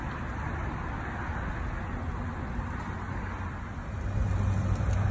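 Charcoal fire burning high in a barrel grill, a steady rushing, crackly hiss. About four seconds in, a low steady hum joins it and the sound grows louder.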